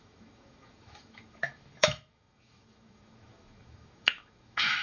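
Drinking from a plastic water bottle: a few small clicks, then a sharp snap about two seconds in and another click about four seconds in, then a short breathy exhale near the end.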